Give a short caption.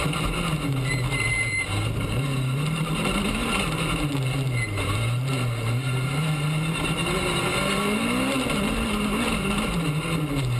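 Rally car engine heard from inside the cabin.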